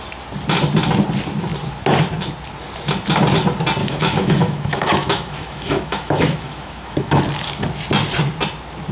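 Boning knife slicing and scraping through raw beef against a plastic cutting board as fat is trimmed off, in short irregular strokes, with one sharp knock of the knife on the board about one and a half seconds in.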